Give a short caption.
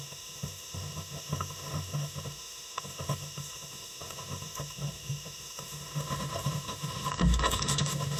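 Steady chorus of night insects such as crickets, a constant high trilling throughout.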